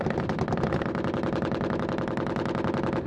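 Sustained machine-gun fire, a rapid even stream of shots at about ten rounds a second, that stops abruptly about three seconds in.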